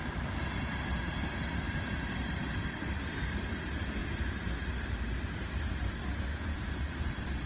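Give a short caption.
CSX freight train rolling past, a steady rumble of wheels on rail mixed with the hiss of heavy rain.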